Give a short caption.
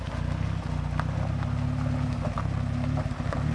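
Opel Ascona 400's 2.4-litre sixteen-valve four-cylinder engine revving up and down repeatedly as it approaches and grows louder.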